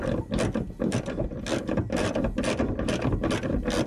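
Socket ratchet on extensions clicking in quick repeated strokes, about four clicks a second, as it tightens the battery hold-down bracket's 13mm bolt.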